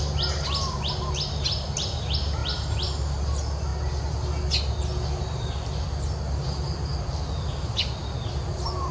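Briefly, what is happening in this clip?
Birds calling outdoors.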